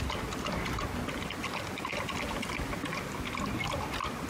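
A dog eating torn roti from a bowl: faint, irregular chewing with small crunching clicks.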